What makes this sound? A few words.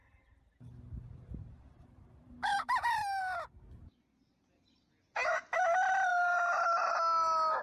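rooster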